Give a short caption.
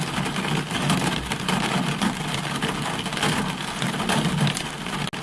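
Steady rain falling on a wet road and fallen leaves, with many individual drop ticks over a steady low hum.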